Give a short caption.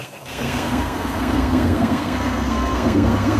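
Daniatech ProcessMaster 500L mixing vessel running steadily as it emulsifies starch into fresh cheese.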